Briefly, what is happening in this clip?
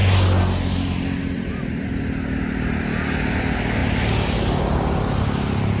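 Motor traffic: a steady engine hum.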